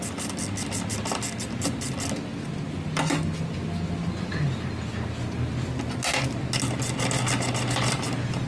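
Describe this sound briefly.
Rapid metallic clicking of hand tools working the nuts on a marine engine coupling drive gear.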